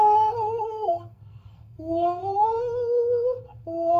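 A man singing held 'oh' vocal warm-up notes. The first note slides down and stops about a second in. After a short gap a second note starts and rises slowly with vibrato, and a third note begins near the end.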